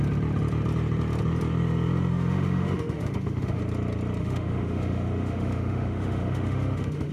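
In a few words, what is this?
engine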